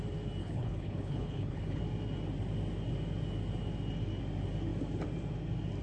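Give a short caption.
Log truck's diesel engine running steadily to drive the hydraulics of its knuckle-boom loader, with a hydraulic whine that comes and goes as the crane swings logs.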